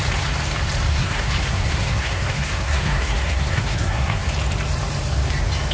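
Pork steaks sizzling and crackling steadily in a hot frying pan as all-purpose cream is poured over them.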